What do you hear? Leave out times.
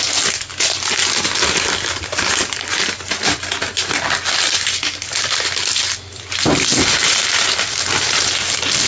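Packaging crinkling and crackling as it is handled and pulled off, dense and busy.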